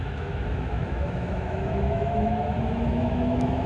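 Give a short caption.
Tokyo Metro 08 series subway train pulling away and accelerating, heard at the gangway between cars.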